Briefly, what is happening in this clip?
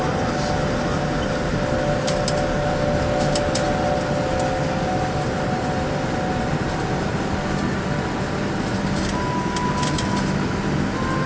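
Airliner cabin noise while taxiing: a steady rumble of the jet engines at idle with a few whining tones, one fading away and a higher one coming in later. Scattered light clicks sound throughout.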